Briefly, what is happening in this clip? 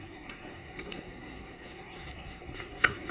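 A spoon stirring seasoned curd in a bowl, clinking sharply against the bowl's side now and then, about a dozen times.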